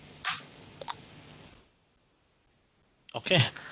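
Two sharp computer clicks about half a second apart, the second fainter, from keyboard or mouse as a login is submitted. Near the end comes a short sound that falls steeply in pitch.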